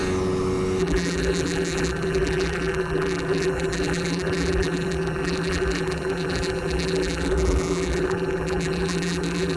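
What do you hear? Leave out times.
Single-cylinder engine of a Honda Vario scooter running hard at high speed, holding one steady pitch with no rise or fall, as the automatic transmission keeps the revs constant.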